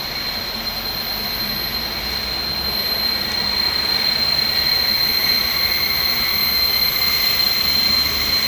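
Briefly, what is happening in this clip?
DR class 01.5 express steam locomotive 01 0509 and its coaches running in with a low rumble, growing louder as it nears, under a steady high-pitched squeal from the train.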